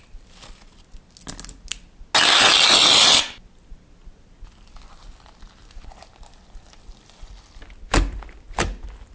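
Hands squeezing and pressing slime, with faint crackles throughout. About two seconds in comes a loud, rough tearing noise lasting about a second. Near the end there are three sharp crackling pops as fingers press into fluffy pink slime.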